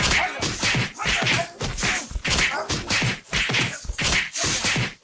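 Rapid series of punch and slap blows, about four a second, landing on a man's back in a beating.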